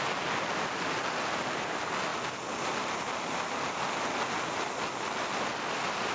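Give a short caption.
Wind rush and motor noise picked up by the onboard camera of an FPV model aircraft in flight: a loud, steady rushing noise with a thin, high whine held over it.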